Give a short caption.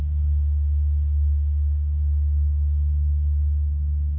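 The catamaran ferry's engines make a loud, steady low drone, heard from inside the passenger cabin.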